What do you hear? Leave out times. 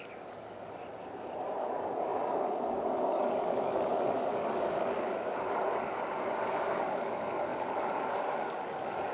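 Muffled steady water and motor noise from a remote-controlled underwater camera craft moving through the water.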